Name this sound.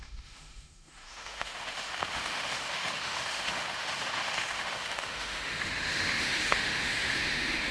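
frying food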